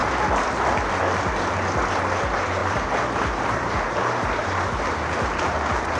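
A crowd of people applauding steadily.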